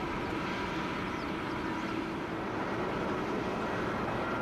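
Airliner jet engines running at low power: a steady rushing hum with faint steady whining tones.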